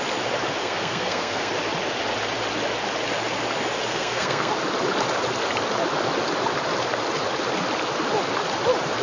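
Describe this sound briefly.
Shallow rocky stream flowing, a steady rush of water over stones.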